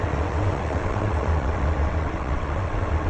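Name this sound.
background rumble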